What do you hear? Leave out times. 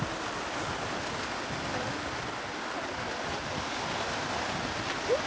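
Steady hiss of steam blowing off from a standing BR Standard Class 4 2-6-4T tank steam locomotive.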